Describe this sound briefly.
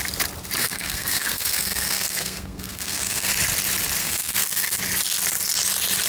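Plastic toy car pushed by hand over birch bark and through dry leaves, pine needles and moss: a faint, uneven crackling and crunching of dry forest litter under its wheels, swelling and fading as it moves.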